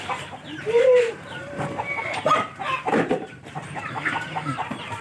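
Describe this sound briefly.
A flock of Darag native chickens clucking and calling, many short calls overlapping.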